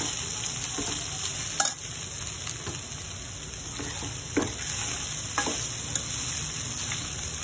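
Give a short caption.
Washed poha (flattened rice) being stirred into a hot kadai with a metal slotted spatula over a steady sizzle.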